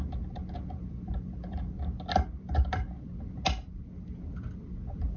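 Light scattered clicks and taps from hands working a rotary fly-tying vise while chenille is wrapped up the hook shank, with a few sharper clicks in the middle, over a steady low hum.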